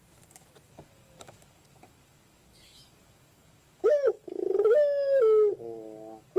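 Ringneck dove (burung puter) cooing: about halfway in, loud coos start, a rising note held briefly, then a stepped falling series and another long held coo. Before that only a few faint clicks.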